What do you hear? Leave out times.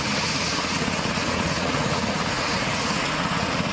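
UH-60 Black Hawk helicopter running on the ground, its twin turboshaft engines and rotors turning at a steady pitch.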